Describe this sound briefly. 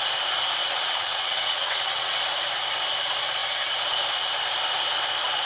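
Sawmill band saw running steadily and cutting timber, a loud continuous whirring hiss without a break.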